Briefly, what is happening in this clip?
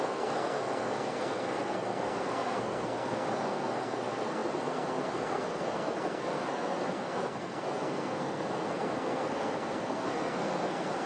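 Loud, steady machinery noise of a container ship's engine room in operation: a dense, unbroken din of running engines, pumps and blowers, with a few faint steady hums within it.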